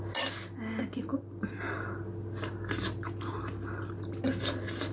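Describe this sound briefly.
A person eating shawarma close to the microphone: chewing, with scattered sharp clinks of cutlery and dishes, over a steady low hum.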